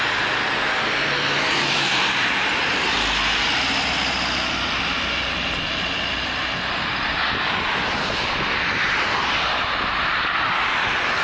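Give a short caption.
Steady highway traffic noise, with vehicles swelling and fading several times as they pass close by.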